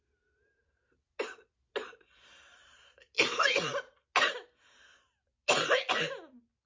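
A woman coughing hard in a run of about six coughs, starting about a second in, after inhaling Delta 8 THC distillate vapour from an electric dab rig. A breathy exhale comes between the first coughs.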